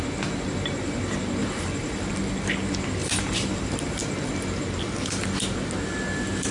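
A group of cats eating chicken, with scattered sharp clicks and crunches of chewing, the loudest about halfway through, over a low steady hum.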